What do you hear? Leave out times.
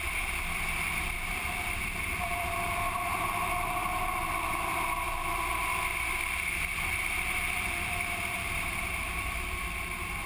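Motorcycle riding at road speed, heard from a camera mounted on the bike.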